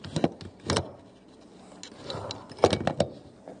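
A few scattered light clicks and taps between quiet stretches.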